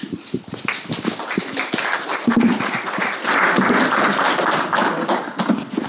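Audience applause, made of many scattered claps, which thickens in the middle and then thins out, with a couple of low thumps among it.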